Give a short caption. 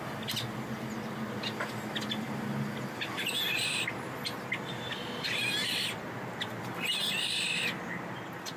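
Birds calling.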